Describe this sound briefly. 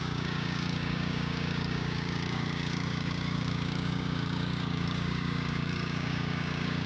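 Small petrol engine of a walk-behind rotary tiller running steadily under load, its tines churning through soil.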